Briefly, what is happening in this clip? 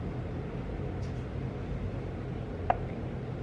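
Steady low background hum.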